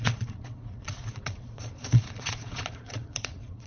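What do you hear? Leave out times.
Paper banknotes and a clear plastic cash envelope being handled.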